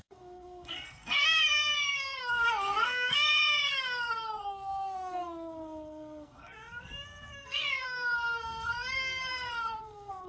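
A cat yowling in two long, drawn-out cries of several seconds each: the first slides slowly down in pitch, the second rises and then falls away.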